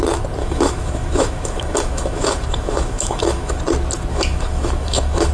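A person chewing a mouthful of shredded green mango and shrimp salad, with short, crisp crunches about twice a second.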